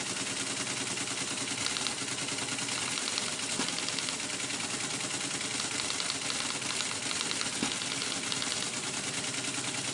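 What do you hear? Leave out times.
Teletype Model 33 ASR teleprinter printing a program listing: its typing mechanism runs in a steady, rapid clatter of strikes without a break.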